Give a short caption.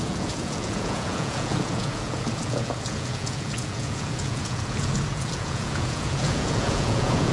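Low rumbling wind noise buffeting the microphone, mixed with the wash of ocean surf.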